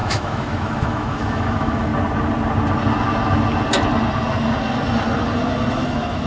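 Steady low rumble of outdoor background noise, with two faint clicks, one near the start and one about three and a half seconds in.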